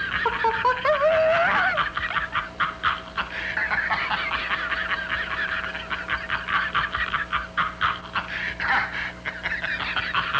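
A man laughing hysterically and uncontrollably: high wavering whoops at first, then rapid breathless cackles that run on without pause. This is the patient's fit of giggles for no apparent reason, which a doctor calls a manifestation of schizophrenia.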